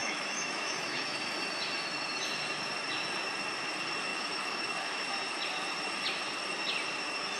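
Steady high-pitched drone of insects over a dense hiss, with short, high, falling bird chirps repeating through it every half second or so.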